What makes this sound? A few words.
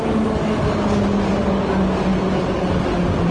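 metro train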